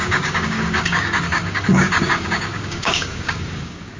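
Pastel pencil scratching on pastel paper in quick, short strokes, around ten a second, laying in dark fur. A single sharp click sounds a little after three seconds in.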